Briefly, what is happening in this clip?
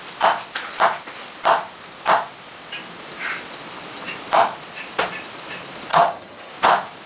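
Small hammer tapping a punch into a silver sheet set in chaser's pitch, matting the background of an engraved design.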